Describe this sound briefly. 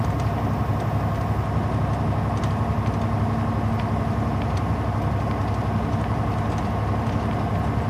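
Inline-six diesel engine of an Isuzu Erga city bus running steadily while the bus drives along, heard from inside the cabin with road noise.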